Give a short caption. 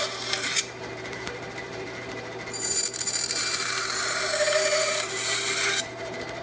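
Bandsaw running with a steady motor hum while its blade cuts through a piece of white cedar in three cuts.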